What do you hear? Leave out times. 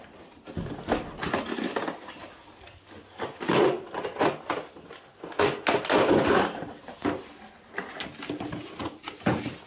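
A cardboard toy box being opened and handled: flaps pulled, cardboard scraping and rustling, and clicks and knocks from the plastic car-carrier toy inside.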